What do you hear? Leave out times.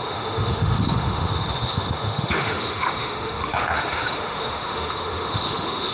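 Steady high-pitched chorus of insects singing in a ripening rice field, a continuous trill with many quick pulses.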